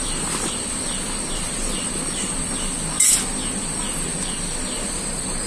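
A single sharp click just after three seconds in, over a faint background of a steady high whine and short chirps repeating between two and three times a second.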